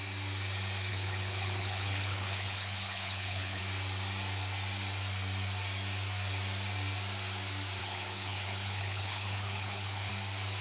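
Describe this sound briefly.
Electric paint polisher running steadily as it works polish into car paint: a constant hum with a thin, high whine above it.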